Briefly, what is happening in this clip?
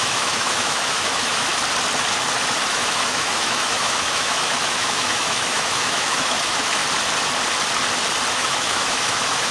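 Small rocky stream running over a little cascade: a steady, even rush and splash of water that does not change.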